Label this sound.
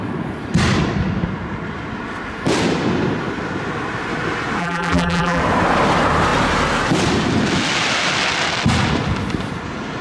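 fireworks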